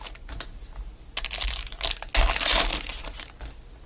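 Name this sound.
card pack wrapper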